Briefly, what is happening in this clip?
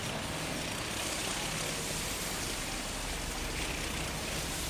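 Steady low hum and rumble on a station platform beside a standing passenger train.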